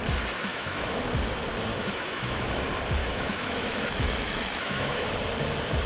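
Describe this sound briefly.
A CNC milling machine cutting metal with a small carbide end mill: a steady, dense cutting noise with a hiss.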